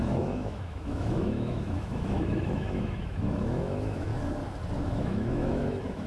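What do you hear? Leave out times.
Can-Am Outlander XMR ATV's V-twin engine revving up and down over and over, loud and continuous, as the quad works through mud.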